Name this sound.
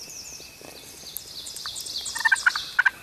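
turkey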